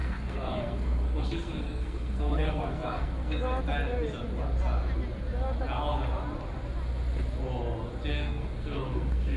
Jinan Rd., Taipei City - protest
Walking through the site in protest, People and students occupied the Legislative Yuan
Binaural recordings
Taipei City, Taiwan, 21 March 2014, ~20:00